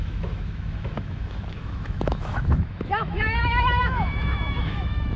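Wind buffeting a helmet-mounted camera's microphone, with a few sharp knocks. About three seconds in, a player gives a long, drawn-out shouted call that rises and then holds.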